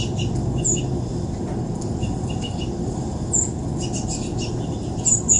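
Small songbirds' short, high chirps from a bird-feeder video played through the TV speakers: one about half a second in, one past the middle and two in quick succession near the end, with fainter chips between and a low steady hum underneath.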